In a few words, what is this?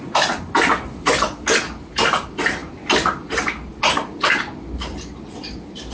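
dog drinking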